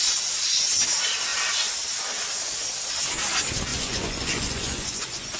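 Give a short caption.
Compressed-air dust-blower guns on coiled hoses hissing as they blow dust off hiking shoes and clothes, the hiss rising and falling in strength.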